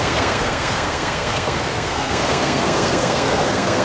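Steady rushing noise with no distinct events, a little louder from about two seconds in.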